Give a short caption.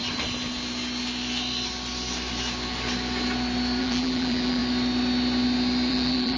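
Double-chamber herb grinder (pulverizer) running steadily: a loud mechanical hum with a high whine above it.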